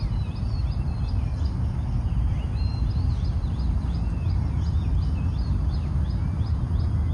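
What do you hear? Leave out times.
Birds chirping over and over against a steady low rumble.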